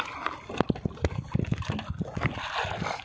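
Irregular knocks and clatter with water sloshing, as a fishing handline is worked by hand with a handheld reel on a small outrigger boat.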